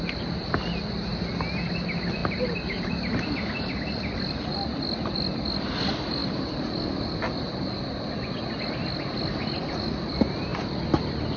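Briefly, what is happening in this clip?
Insects trilling faintly in a steady, high, finely pulsed tone, like crickets.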